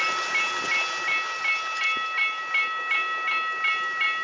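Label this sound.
level crossing bell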